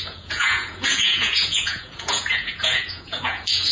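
Budgerigar chattering and warbling: a fast, continuous run of short chirps, squeaks and clicks.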